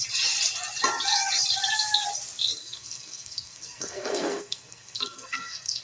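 Saba bananas frying in shallow oil in a metal wok, the oil sizzling and crackling. Metal tongs turn the bananas, clicking and scraping against the wok with short metallic rings.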